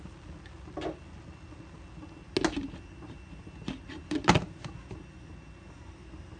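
A few sharp clinks and knocks of a glass lid and cooking pot being handled, the loudest about halfway through, over a low steady hum.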